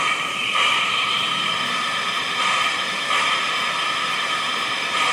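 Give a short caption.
Steam-locomotive sound from a model locomotive's DCC sound decoder, played through its small on-board speaker: the standing engine hissing steam.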